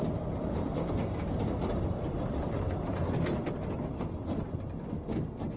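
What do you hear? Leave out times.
Narrow-gauge train of open passenger wagons rolling past, the wheels clicking and clattering over the rail joints.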